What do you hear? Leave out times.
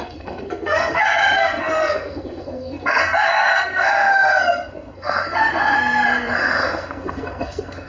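Roosters crowing one after another, with clucking between the crows.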